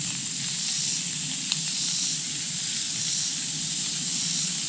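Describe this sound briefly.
Insects calling in the woods.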